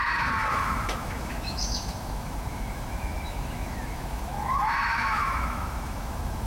Harp Meadow Ln, Colchester, UK - Fox Screaming, 1am.
A fox recorded with USI Pro around 1am recorded onto a mixpre6.